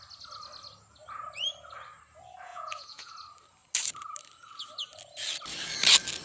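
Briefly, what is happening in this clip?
Birds calling.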